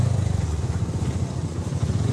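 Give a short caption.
Motorcycle engine running steadily at low revs, a fast even pulsing rumble.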